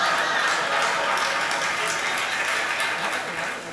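Theatre audience laughing and applauding, a steady wash of clapping and laughter that dies away near the end, heard through a TV speaker.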